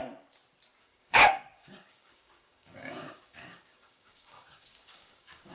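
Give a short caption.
Young dogs barking while they play-fight.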